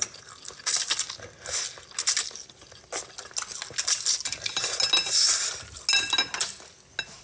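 Chopsticks clicking and scraping against ceramic bowls of noodles in a run of short, irregular taps, with one brief ringing clink near the end.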